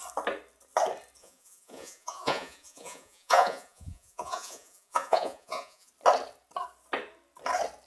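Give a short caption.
A spatula stirring long-grain rice as it fries in ghee in a metal pot.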